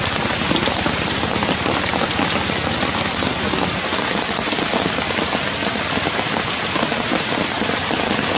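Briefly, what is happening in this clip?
Heavy rain falling steadily, a dense, even patter of drops that keeps up without a break.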